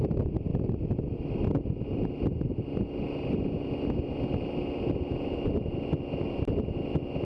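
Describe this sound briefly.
Wind rushing over the microphone of a BMW K1600 GTL touring motorcycle cruising on the open road, with a steady engine hum and a faint high whine under the wind.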